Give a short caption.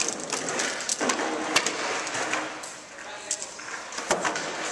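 Busy skate-park din: indistinct background voices and skateboards rolling and clacking, with many sharp knocks.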